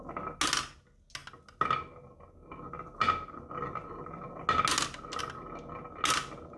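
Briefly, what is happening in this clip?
Marbles rolling down carved wooden zigzag tracks with a steady rolling rumble.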